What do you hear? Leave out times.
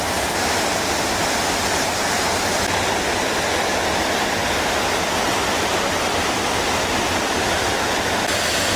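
Alpine mountain torrent rushing down a waterfall and through a narrow rocky gorge: a dense, steady rush of white water.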